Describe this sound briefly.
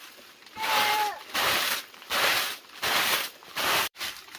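A short broom of dried leaves swept in quick strokes across packed dirt ground.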